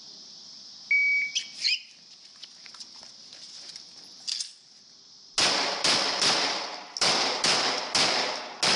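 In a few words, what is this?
handgun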